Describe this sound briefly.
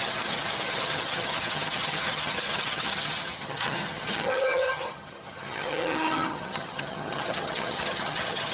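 Automatic chain link fence weaving machine running: a steady loud hiss and whir from the weaving.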